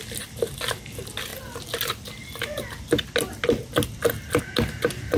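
A metal utensil stirring and pounding chopped pineapple in a soft green mash inside a plastic jug. Soft irregular taps and squishing at first, then regular knocks about three a second from about three seconds in.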